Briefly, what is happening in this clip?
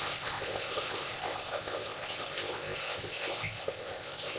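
Water running steadily from a wall-mounted tap into a ceramic wash basin, splashing into the shallow pool over the drain, with a faint tone that slowly falls in pitch.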